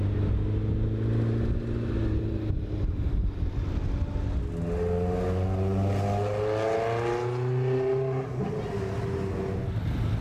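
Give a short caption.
Sports car engines driving past one after another, among them a McLaren and a De Tomaso Pantera V8, with two spells of rising revs as cars accelerate away.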